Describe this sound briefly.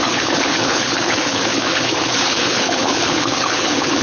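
Thick tomato stew simmering in a frying pan: a steady bubbling hiss dotted with small pops.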